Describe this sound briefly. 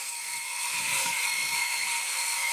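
Ryobi 18-volt One Plus brushless 7 1/4-inch circular saw starting with a soft start.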